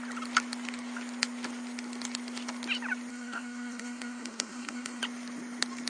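Birds chirping and calling in bushland, with scattered sharp clicks, over a steady low hum.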